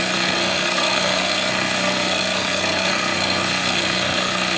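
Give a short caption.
Wilesco D24 model steam engine running steadily, belt-driving a small stepper-motor generator: a continuous mechanical running and rattling with a whine that drifts slightly up and down in pitch. The exhaust is not chuffing.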